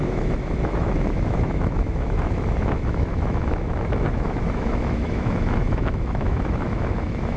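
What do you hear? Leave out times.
Wind buffeting a helmet-mounted camera's microphone on a moving motorcycle, with the Kawasaki Ninja 250's parallel-twin engine running steadily beneath it.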